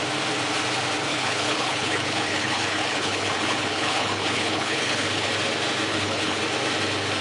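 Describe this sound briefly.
Dough-kneading machine running steadily, its electric motor humming as the mixing arm turns in the stainless-steel bowl, working gram flour, salt and oil into dough.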